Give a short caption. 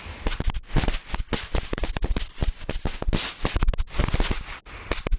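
A firecracker belt, a strip of small firecrackers, going off in the cab of a toy truck.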